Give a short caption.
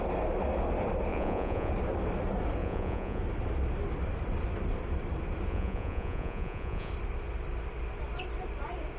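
Vancouver SkyTrain car heard from inside: the steady rumble of the running train.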